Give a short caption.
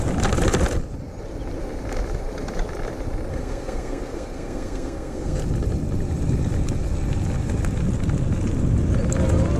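Electric bike riding over a gravel path: a steady rumble of tyres and wind on the microphone.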